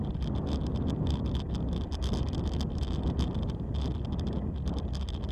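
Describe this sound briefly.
Bicycle rolling along a gravel-and-dirt track: a steady rumble and crunch of tyres on loose gravel, shot through with many small rattles and clicks, and wind buffeting the microphone.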